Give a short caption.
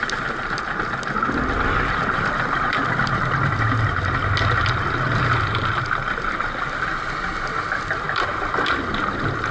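Underwater ambience heard during a dive: a steady hiss with stretches of low rumbling, and a few sharp clicks scattered through it.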